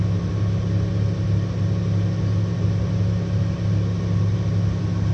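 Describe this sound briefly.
2000 Toyota 4Runner's engine idling steadily, an even low hum.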